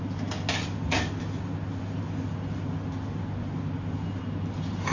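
A handheld eraser wiping marker off a whiteboard, a soft rubbing with a couple of light knocks about a second in, over a steady low hum.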